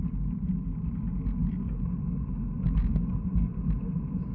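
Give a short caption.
Riding noise picked up by a handlebar-mounted camera on a bicycle: a steady low rumble from tyres on asphalt and vibration through the handlebar.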